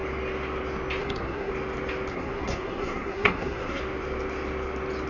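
Eating sounds: a few short, wet smacks and clicks from chewing and from fingers handling food, the sharpest about three seconds in, over a steady low hum.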